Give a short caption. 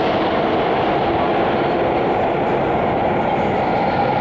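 Warsaw Metro train running through the station: a steady, loud rumble of wheels on rail with the whine of its traction motors, several tones slowly sliding in pitch.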